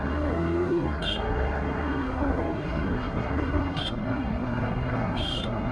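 Yamaha R15's single-cylinder engine pulling away and revving up through the gears. Its pitch climbs and then drops at each of two shifts before it runs more evenly at low speed. A few short high beeps sound over it.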